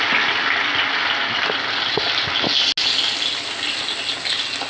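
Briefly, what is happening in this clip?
Blended chili, shallot and garlic spice paste sizzling as it hits hot oil in a pan and is stirred with a metal spoon.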